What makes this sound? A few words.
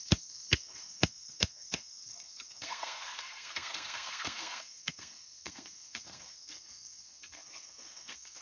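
tool strikes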